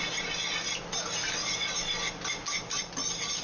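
Metal balloon whisk beating a thick mayonnaise dressing in a mixing bowl: a wet stirring sound with repeated light scrapes and taps of the wires against the bowl, at an uneven pace.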